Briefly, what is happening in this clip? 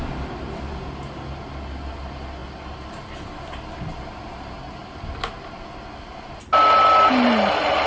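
A low steady hum with a single click.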